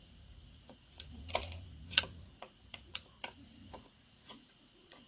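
Consew Premier 1206RB-1 sewing machine turned forward by hand while its lower stitch (bobbin hook) assembly is held still with a rod, to retard the hook timing. A low rumble runs through the first four seconds, with a string of light metallic clicks and ticks, the loudest a little past two seconds in.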